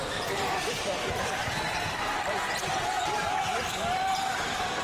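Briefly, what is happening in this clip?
Live sound of an indoor basketball game: a ball bouncing on the hardwood court, sneakers squeaking several times, and players and spectators calling out, all echoing in the gym.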